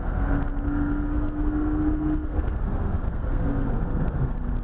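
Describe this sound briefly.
Lotus Exige 350 Sport's supercharged 3.5-litre V6 heard from inside the cabin while lapping a circuit.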